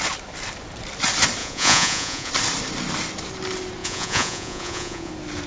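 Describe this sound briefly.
Dry straw rustling and swishing in irregular bursts as it is forked and tossed down from a stack with a pitchfork.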